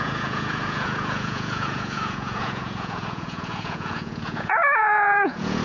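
125cc scooter engine running at low speed while riding, with road and wind noise. About four and a half seconds in, a loud high whining cry cuts in for under a second, sliding slightly down in pitch.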